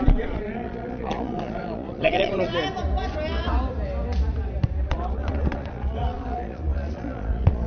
Cartagena, Barrio Getsemaní, Paisaje Sonoro Partido de Fútbol
El popular y tradicional picadito de fútbol, un partido con jugadores y canchas improvisadas, en calles, plazas, parques o potreros. Aquí una calurosa noche de enero. 10 pm en Cartagena